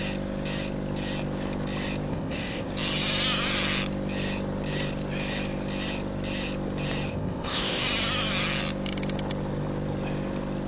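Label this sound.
fishing reel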